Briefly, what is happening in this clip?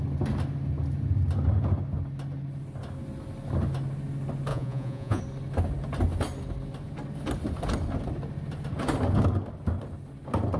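Rear-loading garbage truck's diesel engine idling steadily, with repeated clanks, bangs and clatter as trash carts are tipped into the hopper by hand and by the truck's hydraulic cart tipper.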